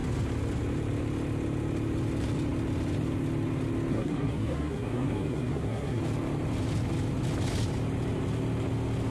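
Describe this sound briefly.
Duromax 440cc single-cylinder engine pulling the truck down the road, running steadily under load, heard from inside the cab.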